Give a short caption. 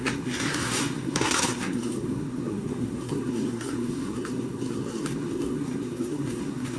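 Cat eating from a plate: scattered small chewing clicks and crunches over a steady low hum.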